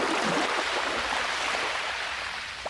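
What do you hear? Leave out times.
Sea waves washing onto a shore.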